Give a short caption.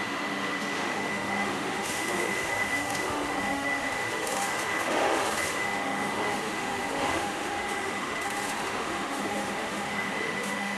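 Sanitaire SC899 upright vacuum running steadily with a high motor whine as it is pushed over carpet.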